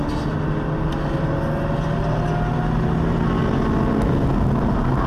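BMW M4's twin-turbo straight-six heard from inside the cabin, running hard on track with its pitch slowly climbing as it accelerates, over steady tyre and road noise.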